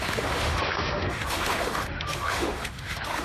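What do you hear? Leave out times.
Water sloshing and splashing close to the microphone as a hand moves in shallow water.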